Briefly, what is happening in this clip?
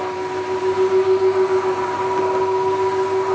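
Numatic NVQD570 vacuum cleaner running, a steady motor whine over the rush of air drawn in through its floor tool as it is pushed across a rug.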